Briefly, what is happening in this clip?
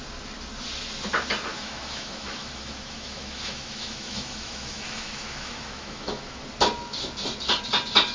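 Steady hiss of a commercial kitchen.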